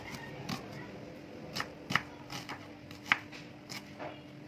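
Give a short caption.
Kitchen knife slicing a red onion on a bamboo cutting board: sharp knocks of the blade against the board, in three runs of several cuts each. A faint rustle of handling comes before the first cut, and a faint steady hum lies underneath.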